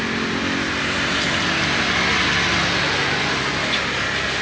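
An engine idling steadily, a low, even hum that holds without change.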